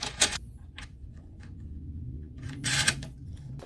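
Wooden leg of a folding massage table being adjusted: a scrape of wood sliding, then a sharp knock about half a second in as the leg extension seats. Light clicks follow, and there is another scrape near three seconds.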